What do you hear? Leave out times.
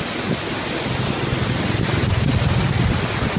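Muddy floodwater of a swollen river rushing past in a steady, loud wash of noise, mixed with heavy rain.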